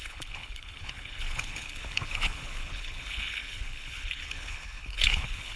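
Orange Five mountain bike rolling down a loose gravel trail: tyres crunching over stones and the bike rattling with scattered clicks and knocks, over a constant low rumble of wind on the chest-mounted camera. A louder knock comes about five seconds in.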